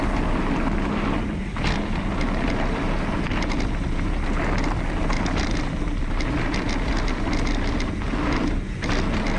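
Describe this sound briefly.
Mountain bike descending a dirt trail: steady wind rush on the microphone, with frequent rattles and knocks from the bike over rough ground.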